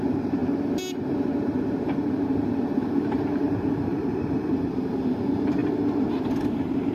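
Diesel engines of a JCB 3DX backhoe loader and a tractor running steadily while the backhoe digs and loads soil, with a brief sharp click about half a second in.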